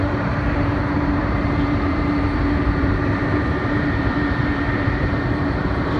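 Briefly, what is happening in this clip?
Steady airport ambience: the continuous rumble of jet airliners taxiing.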